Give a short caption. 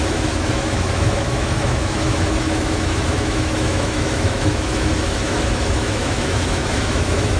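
Gleaner combine running under load while harvesting corn, heard from inside the cab: a steady mechanical din with a constant hum underneath, unchanging throughout.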